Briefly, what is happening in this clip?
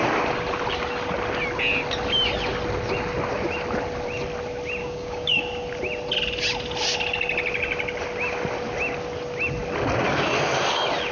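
African elephant splashing in a waterhole as it wades and rolls: several bursts of sloshing water.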